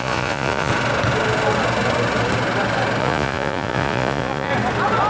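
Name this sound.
shouting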